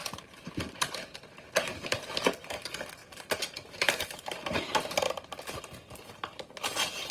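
Plastic and cardboard toy packaging being torn open and crinkled by hand, a dense run of irregular crackles, rustles and small clicks.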